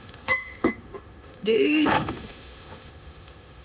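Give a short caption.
A few sharp clinks and knocks of utensils against cookware.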